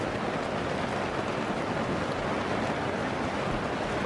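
Heavy rain falling steadily, a dense, even hiss of drops.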